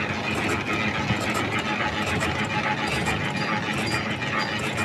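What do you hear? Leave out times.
A manual lathe running with a large spoked gear blank turning in it and the tool working the hub face.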